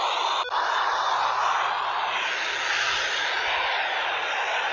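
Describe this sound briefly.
FM static hissing steadily from the speaker of a Kenwood TH-D72A handheld transceiver, its squelch open on the SO-50 satellite downlink.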